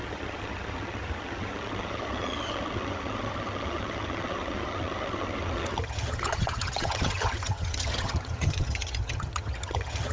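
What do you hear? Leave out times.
Mountain creek water flowing steadily over rocks.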